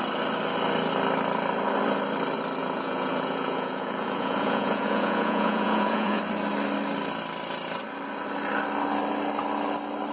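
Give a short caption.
Scroll saw running and cutting MDF.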